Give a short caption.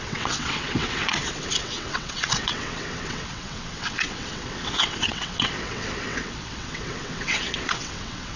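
Trading cards being handled: scattered small clicks and snaps of card stock as cards are picked up, held and set down.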